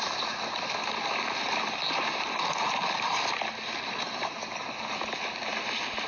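A crowd of vultures feeding at a carcass: wings flapping and bodies scuffling in dry grass and dust close to the microphone, with a louder burst of rustling about two and a half seconds in that lasts about a second.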